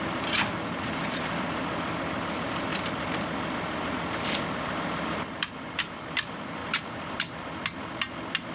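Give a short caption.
Tractor engine idling steadily, with an occasional knock.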